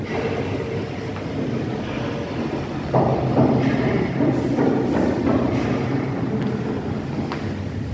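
Steady low mechanical rumble of passing vehicle traffic, growing rougher and louder about three seconds in.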